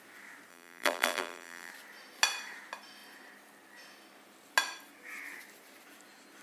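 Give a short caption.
Kitchenware being handled.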